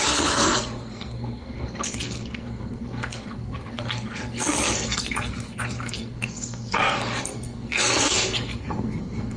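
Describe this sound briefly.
A person slurping instant ramen noodles and chewing them, close to the microphone. There are about nine loud slurps spaced irregularly.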